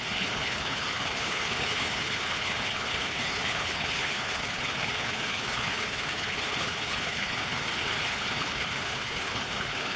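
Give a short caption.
Steady cabin noise of a Helijet helicopter in flight: the drone of engine and rotor.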